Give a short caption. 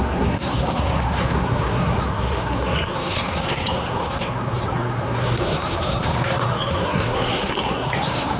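Water wrung from a dew-soaked cloth rag dripping and trickling into a small stainless-steel pot, with many small splashes and drips.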